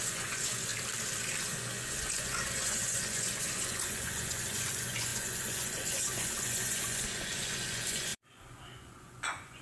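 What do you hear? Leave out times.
Tap water running into a steel sink while raw pork trotters are rubbed and rinsed by hand in a metal colander, with scattered small knocks and splashes.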